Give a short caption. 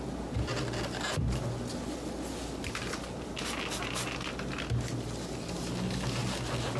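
Cloth wiping and rustling over a small guitar practice amplifier's cabinet and grille.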